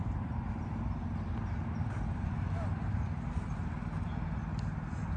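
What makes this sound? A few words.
outdoor ambience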